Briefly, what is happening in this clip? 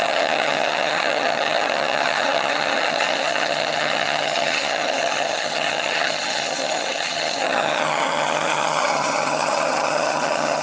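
Oxy-fuel brazing torch flame hissing steadily as it heats a copper joint on an evaporator coil.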